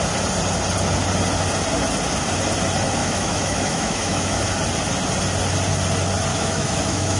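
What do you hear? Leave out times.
Small combine harvester's engine running steadily while it harvests standing corn.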